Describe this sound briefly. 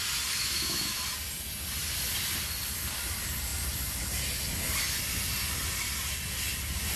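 Covered hopper cars of a long unit grain train rolling steadily past close by: a continuous hiss of steel wheels on the rails over a low rumble.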